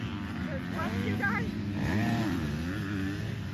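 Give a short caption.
Motocross dirt bike engines racing around a track, the revs rising and falling over and over as the bikes accelerate, shift and brake for the turns.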